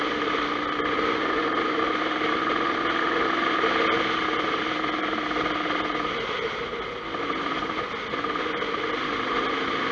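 Dirt bike engine running steadily while riding a gravel track, heard close from on the bike. The engine note eases about six seconds in.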